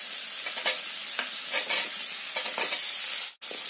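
Pigeon meat and masala sizzling in hot oil in a wok, fried until the oil has separated, as chunks of raw potato go in and a steel ladle scrapes and knocks against the pan while stirring. The sound cuts out for a moment about three and a half seconds in.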